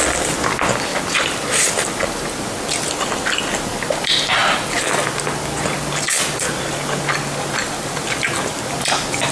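Biting into a corn on the cob and chewing: kernels crunching and popping in irregular short clicks, with wet chewing between them. The sharpest crunches come about four and six seconds in.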